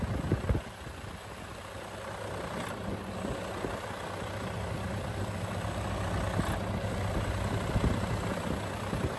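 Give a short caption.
Detroit diesel engine in a Western Star dump truck idling steadily with the hood open, heard up close.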